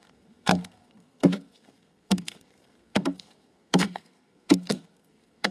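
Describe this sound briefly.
A hand adze chopping into the charred interior of a pine log, chipping out burned wood to hollow a dugout canoe.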